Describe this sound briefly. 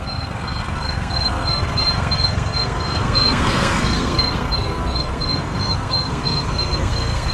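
Road traffic rumbling.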